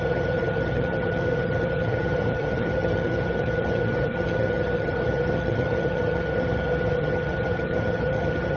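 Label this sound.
electrical hum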